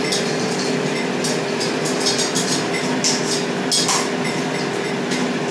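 Scattered small clicks and crunches of cockatoos chewing on a toy and eating pellets, the sharpest two about three and four seconds in, over a steady low room hum.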